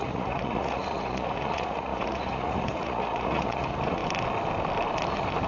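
Wind buffeting the microphone of a handlebar-mounted camera, with road-bike tyres rumbling on tarmac while riding. Scattered light ticks and rattles run through it.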